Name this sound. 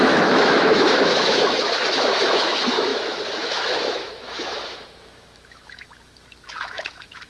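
water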